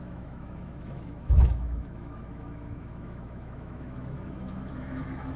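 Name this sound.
vehicle engine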